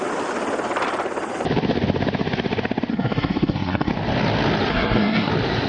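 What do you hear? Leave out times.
Helicopter rotor and engine noise heard through a run of different crash clips, mostly a dense rushing roar of rotor wash.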